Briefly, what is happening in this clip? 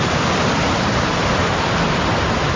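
Rushing mountain stream tumbling over rocks: a steady rush of white water.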